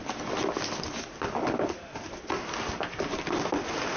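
A capuchin monkey's hands scratching, tapping and pulling at a taped cardboard box: a string of irregular scrapes and taps.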